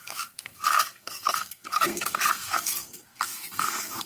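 Raw chicken being mixed by hand with curd and ginger-garlic paste for a marinade: a run of irregular squishing strokes, about three or four a second.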